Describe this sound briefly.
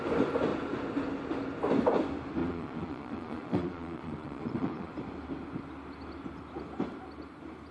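Passenger train running on the rails, with a few sharp wheel clacks over rail joints, fading as it moves away.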